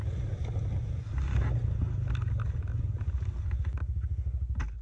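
Honda TRX400X ATV's engine running as it rides off down the trail, over a close, steady low rumble.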